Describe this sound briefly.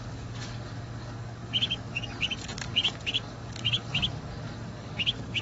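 Muscovy ducklings peeping: short high peeps in quick runs of two to four, repeated again and again over a steady low hum.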